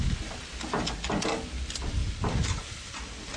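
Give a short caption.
Metal tongs clacking against a steel-drum grill's grate and rim as pieces of jerk chicken are turned, many short sharp clicks through the whole stretch. Wind rumbles on the microphone throughout, and a few brief distant cries sound.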